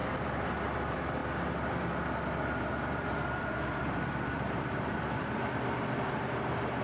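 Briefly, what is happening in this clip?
Komatsu crawler bulldozer's diesel engine running steadily under way, heard close from the operator's seat.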